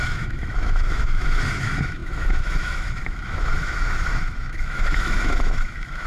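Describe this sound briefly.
Alpine skis carving down a groomed piste.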